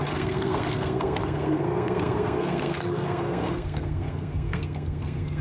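A steady low motor drone with scattered short clicks and knocks.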